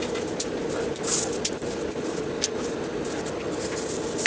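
Stainless-steel turnings rustling and parts clinking as a hand digs through the lathe's chip tray to find finished pieces, with a sharp metallic click near the end. Underneath runs a steady machine hum.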